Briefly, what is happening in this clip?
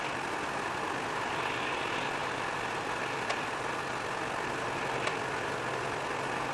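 Steady car noise heard inside the cabin while driving on a wet road: engine and tyre hiss.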